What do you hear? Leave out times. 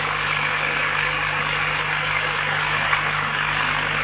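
Rotary lid sorting bowl running steadily, its white plastic chubby gorilla bottle caps rattling and sliding against the stainless steel bowl and rim track over a constant machine hum.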